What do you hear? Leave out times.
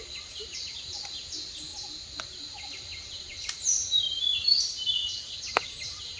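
Forest ambience: a steady high insect drone.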